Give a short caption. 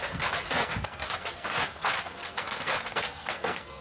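Aluminium foil crinkling and tearing as a knife slits open a foil parcel: a dense, continuous run of sharp crackles.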